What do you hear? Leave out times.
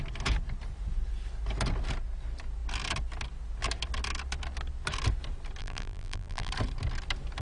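A car radio head unit being slid and pressed into its dashboard slot: irregular plastic and metal clicks, knocks and scrapes, over a steady low rumble.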